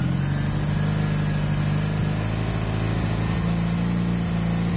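1994 Honda Magna's V4 engine running at raised revs while the stator's AC output is measured, its note stepping up around the start and rising a little again near the end, then holding steady.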